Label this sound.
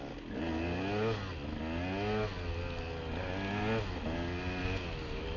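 dirt bike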